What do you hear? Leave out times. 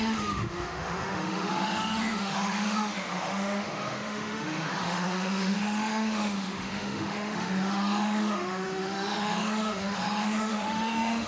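Several quarter-scale RC oval race cars lapping, their small engines revving up and easing off again and again as the pack goes around the corners, with a steady low hum underneath.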